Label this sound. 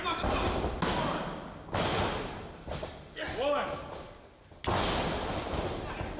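wrestling ring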